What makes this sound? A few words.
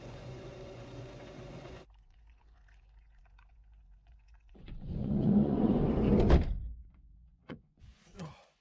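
pouring water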